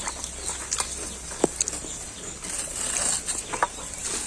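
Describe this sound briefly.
Small knife cutting strips from a peeled sponge gourd held in the hand, a scattering of soft cuts and sharp clicks.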